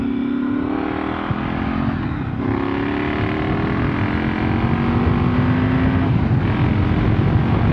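Triumph Scrambler 1200's parallel-twin engine accelerating hard from a pull-away, its pitch rising, dropping at upshifts about two and a half and six and a half seconds in, then rising again. Wind rush grows louder as speed builds, and a rider's shout of "woo" starts at the very end.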